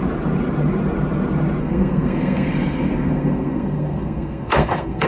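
Steady low room hum, then two sharp knocks about half a second apart near the end.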